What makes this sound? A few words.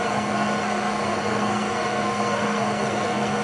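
milling machine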